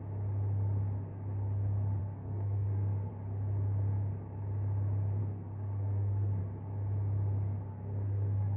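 Steady low electrical-type hum that swells and fades evenly about once a second.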